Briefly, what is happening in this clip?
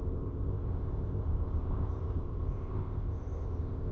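1999 Suzuki Hayabusa's inline-four engine running at a steady cruise, heard through a helmet-mounted camera mic along with wind rush. The level stays even, with no clear revving or gear changes.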